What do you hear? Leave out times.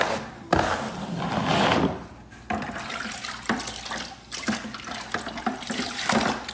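A plastic wallpaper smoother dragged over a freshly pasted photomural panel in several swishing strokes of uneven length, with a few light clicks between them.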